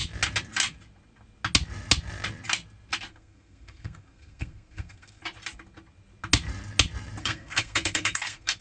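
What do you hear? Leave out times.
A wood chisel worked by hand into pine, making repeated bursts of rapid, crisp clicking and crackling as it cuts the wood fibres, with short pauses between the bursts.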